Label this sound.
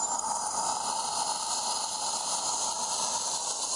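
steam locomotive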